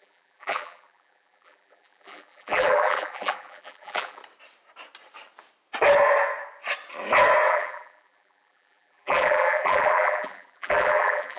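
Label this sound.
dog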